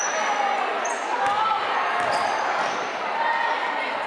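Basketball game sounds on a gym floor: a ball bouncing and short high-pitched sneaker squeaks on the hardwood, over a steady background of crowd and player voices echoing in a large gym.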